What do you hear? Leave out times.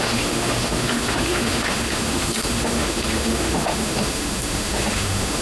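A person chewing a mouthful of hamburger with her mouth closed: quiet wet chewing with irregular small clicks and smacks, over a faint steady hum.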